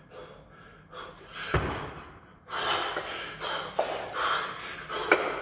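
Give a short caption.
Hard breathing and forceful exhales from a man doing kettlebell long-cycle reps with two 24 kg kettlebells.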